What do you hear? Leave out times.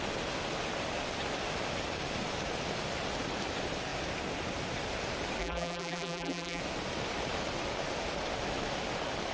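Steady rain falling on a wet street, a constant even hiss.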